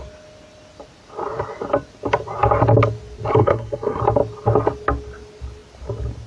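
Rustling and knocking from a scoped rifle being handled close to the microphone, in about six short bursts, starting about a second in and dying out near the end.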